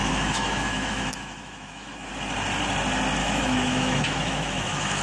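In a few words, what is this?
backhoe engine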